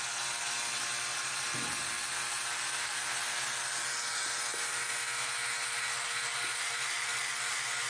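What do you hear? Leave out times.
Philips OneBlade electric trimmer-shaver running steadily, its oscillating blade buzzing as it cuts through foam-lathered stubble, with a barbershop-like sound.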